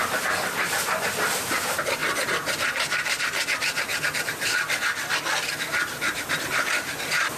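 Wooden paddle scraping and stirring a crumbly bean-flour rice-cake mixture around a large black pan, in quick rhythmic strokes of about three a second that stop about seven and a half seconds in.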